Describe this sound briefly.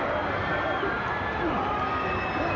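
Many voices shouting and yelling over one another with crowd noise behind, a continuous jumble with no clear words, from a scuffle among several men.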